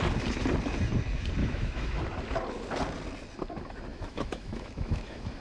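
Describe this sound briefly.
Santa Cruz Hightower full-suspension mountain bike riding over a bumpy dirt singletrack: a steady rolling rumble of the tyres, with many rattling clicks and knocks from the bike over the rough ground.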